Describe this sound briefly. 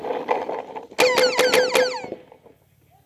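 Planet Eclipse Etek3 LT paintball marker firing three rapid strings of shots, the last one the longest. A steady tone sounds under each string, a noise that comes with every shot and that the owner puts down to something in the low-pressure regulator (LPR).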